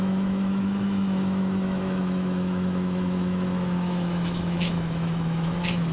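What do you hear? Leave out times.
Polaris RZR Pro R's 2.0-litre four-cylinder engine running at a steady cruise while driving.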